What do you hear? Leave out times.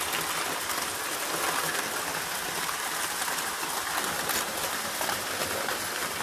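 HO-scale model train running on its layout track: a steady rushing hiss from the wheels on the rails.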